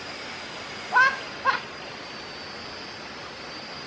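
Steady rush of a forest stream with a thin, steady high tone over it. Two short, rising animal-like calls come about a second in, half a second apart.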